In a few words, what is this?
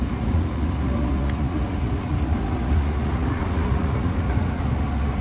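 vehicle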